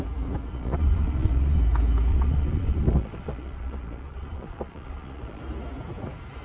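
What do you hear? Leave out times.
Paving machinery with a diesel engine running, a heavy low rumble, most likely the asphalt finisher at work.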